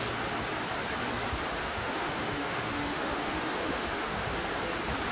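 A steady, even rushing hiss of background noise with no speech.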